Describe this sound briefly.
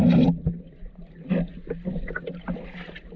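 Water sloshing and splashing around a waterproof camera held at the surface as it dips in and out of the water.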